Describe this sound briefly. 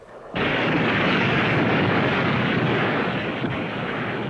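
Explosion sound on an old film soundtrack, standing for a nuclear bomb's air burst.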